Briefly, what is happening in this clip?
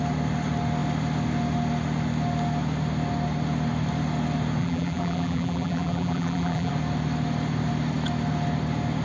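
Tugboat's diesel engines running hard astern while towing a container ship off the quay: a steady deep drone.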